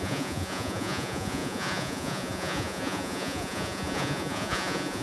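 Steam locomotive running at speed, its exhaust chuffing in a steady beat over the rumble and clickety-clack of the train's wheels on the rails. A single sharp knock stands out about four and a half seconds in.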